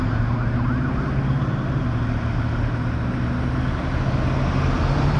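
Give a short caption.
Fire truck siren: two slow rising-and-falling wails.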